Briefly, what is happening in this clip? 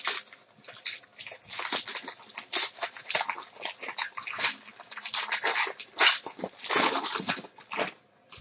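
Foil wrapper of a trading card pack crinkling and tearing as it is ripped open by hand.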